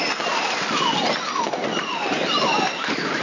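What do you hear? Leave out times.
Firecrackers going off in a dense, continuous string of sharp pops. Repeated short falling whistles and a few held high whistles sound over the crackle.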